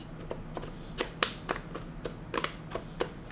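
Wooden sliding-bar puzzle box being handled: fingers turn the box and push at its wooden bars, giving faint, irregular wooden clicks and taps.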